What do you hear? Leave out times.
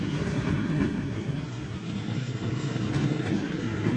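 A train of historic passenger coaches departing and rolling past, its wheels clattering rhythmically over the track joints above a steady rumble.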